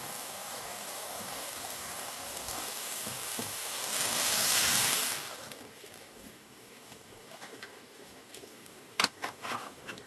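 Water poured from a bowl into a metal wok of cabbage rolls, a short splashing rush about four and a half seconds in, after a steady hiss. Near the end a metal lid is set on the wok with a few sharp clanks.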